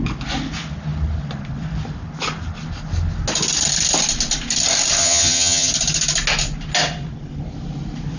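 Bicycle freewheel ticking rapidly as the wheel spins, for about three seconds with a short break in the middle, then a single sharp knock.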